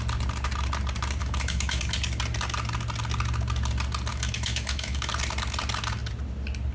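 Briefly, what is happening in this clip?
A dropper bottle of Army Painter Speedpaint being shaken hard, giving a rapid, continuous clicking rattle of the paint and its contents.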